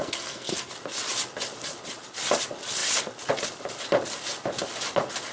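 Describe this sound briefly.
Silicone spatula folding and scraping thick macaron batter around a plastic mixing bowl, in irregular scrapes and soft slaps. This is the macaronage stage, with the whipped egg-white meringue being worked into the almond flour and powdered sugar.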